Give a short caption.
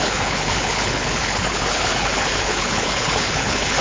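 Steady rushing noise of water and wind from a boat under way on open water, with a constant low rumble underneath.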